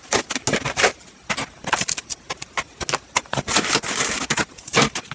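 Retail packaging being handled by hand: plastic and cardboard giving scattered light clicks, taps and rustles at irregular times, with a short stretch of rustling about three and a half seconds in.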